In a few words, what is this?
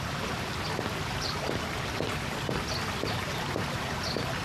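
footsteps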